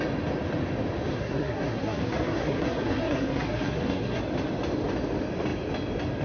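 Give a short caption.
Cars of a mixed freight train rolling past: a steady rumble and clatter of steel wheels on the rails.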